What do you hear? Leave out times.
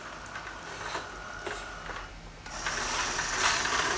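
Bruder model tractor converted to radio control, its small electric drive motor and plastic gearbox whirring as it drives and pulls a seed-drill model.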